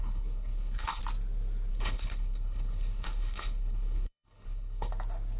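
Sharp metallic clinks and rattles as glowing charcoal pieces are handled in a foil-lined steel bowl, several strokes in small groups, loudest about a second in, over a steady low hum. The sound cuts out briefly about four seconds in.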